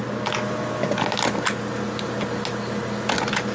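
Computer keyboard keys pressed in irregular clicks, a quick flurry of them in the middle: repeated Ctrl+Z undo presses in Revit.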